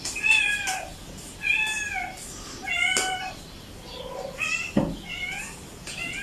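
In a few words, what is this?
cat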